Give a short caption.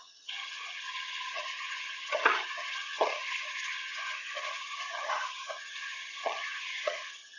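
Ground coconut paste hitting hot oil in a pan of baby corn masala and sizzling, with a wooden spatula knocking and scraping against the pan as it is stirred in. A couple of soft clicks come first.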